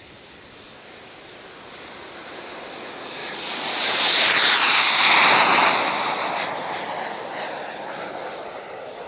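Radio-controlled model jet's turbine passing close by: a rushing high whine that swells to a peak about four and a half seconds in, drops in pitch as the aircraft goes past, then fades away.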